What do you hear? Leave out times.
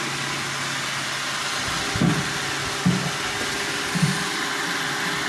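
Roomba robot vacuum running with a steady whir, broken by a few short low thumps.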